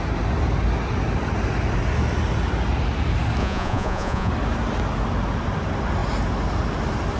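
Steady city street background noise: the low rumble of road traffic.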